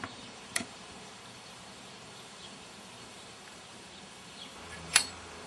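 A few light clicks of a metal fork cutting into and lifting a cantaloupe slice, the sharpest about five seconds in, over a steady background hum.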